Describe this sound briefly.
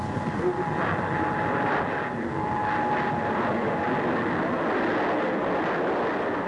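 English Electric Canberra's two Rolls-Royce Avon turbojets as the jet flies past low: a loud, steady jet rush with a thin whine.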